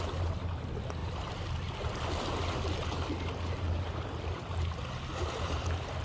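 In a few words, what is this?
waves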